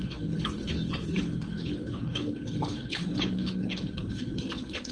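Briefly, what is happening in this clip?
Close-up mouth sounds of a person chewing soft braised pork hock and rice: many small wet clicks and lip smacks at an irregular pace, over a low background hum.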